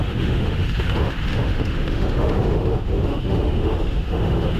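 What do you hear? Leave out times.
Wind buffeting the microphone of a camera riding on a mountain bike downhill, over a steady rolling rumble with scattered clicks and rattles from the bike.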